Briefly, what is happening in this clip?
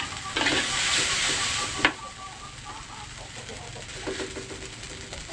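Fried rice sizzling in a large aluminium wok while a metal spatula scrapes and tosses it, on a turned-up flame as the rice nears done.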